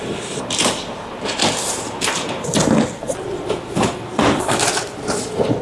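A knife slitting packing tape along a cardboard box, then cardboard flaps rustling and scraping as the box is opened, in irregular crackles and scrapes with one sharp snap about two-thirds of the way in.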